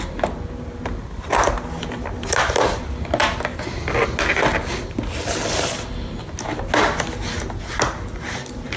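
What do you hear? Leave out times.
Lenovo Z570 laptop's plastic bottom memory cover being pressed back into place and a screwdriver turning its retaining screw: scattered sharp plastic clicks and taps.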